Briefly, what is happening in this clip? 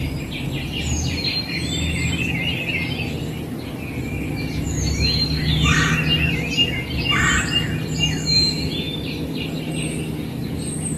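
A dawn chorus of small birds chirping and trilling continuously, with a few louder, lower falling calls now and then. A low, steady rumble runs underneath.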